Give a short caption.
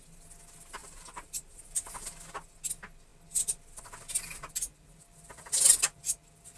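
Knife slicing through a roast turkey tenderloin on a plastic cutting board, with the blade and a fork clicking and scraping against the board.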